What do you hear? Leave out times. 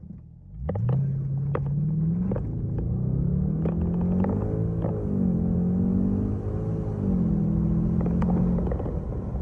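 Jaguar XFR's supercharged V8 accelerating hard with traction control off, heard from inside the cabin.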